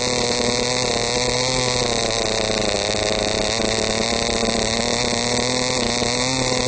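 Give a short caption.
Allbon Bambi 0.15 cc model diesel engine running flat out, turning a small nylon propeller: a loud, high buzzing whine whose pitch wavers slightly.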